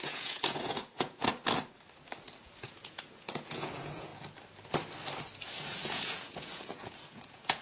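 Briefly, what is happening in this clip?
Packing tape being slit with a utility knife and torn off a cardboard box.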